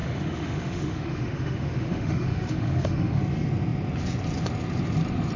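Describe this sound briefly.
Car cabin noise while driving: a steady low engine and tyre rumble.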